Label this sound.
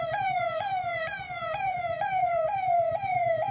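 police siren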